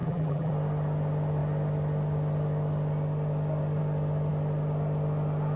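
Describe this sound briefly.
A steady machine hum with a strong low tone and fainter higher tones above it, unchanging in pitch and level throughout.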